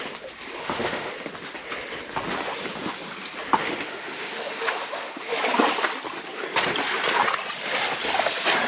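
Small waves lapping and washing on a sandy shore, a soft steady wash that grows a little louder about halfway through, with scattered light footsteps on stone and sand.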